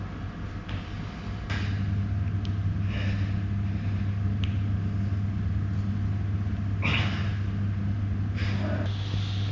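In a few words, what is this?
hum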